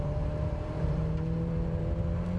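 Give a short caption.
Mk1 Mazda MX-5's four-cylinder engine working hard on track. Its pitch climbs steadily and steps or dips several times as the gears change, over a steady rush of road and wind noise.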